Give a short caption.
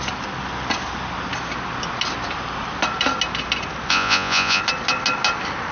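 Metal cooking utensils knocking, clinking and scraping on a metal pan or grill.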